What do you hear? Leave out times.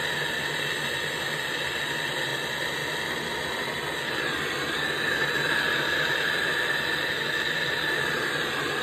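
Hose-fed gas torch flame running steadily on a copper pipe joint, heating it for soldering.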